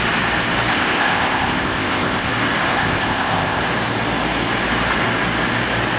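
CrossCountry Voyager diesel multiple unit moving past, its underfloor diesel engines running with a steady low hum.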